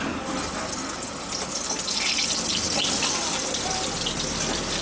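Rohu fish head pieces frying in very hot mustard oil in a steel kadai: a dense sizzle full of crackling spits that starts as the fish goes into the oil and grows louder about two seconds in.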